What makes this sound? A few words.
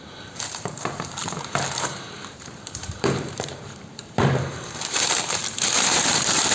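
plastic packaging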